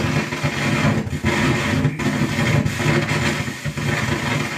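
Radio broadcast audio from a Pioneer TX-9800 FM stereo tuner as its dial is being turned between stations. The sound is dense and steady, with a short dropout at the start and a few brief dips.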